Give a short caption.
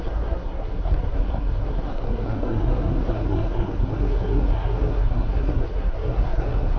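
Motorcycle engine running while riding, its pitch rising and falling several times with changes in speed, over a steady low rumble.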